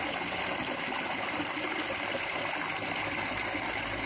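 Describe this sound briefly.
Water running steadily into a koi pond from its inlet spillway, a continuous rushing and splashing.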